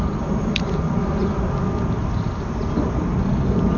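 Steady low rumbling background noise with a faint high buzz, and one sharp click just under a second in.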